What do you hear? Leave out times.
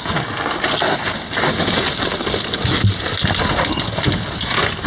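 Loose broken rock crunching, scraping and clattering under feet and hands as someone scrambles up a rock pile, an irregular string of scrapes and clicks.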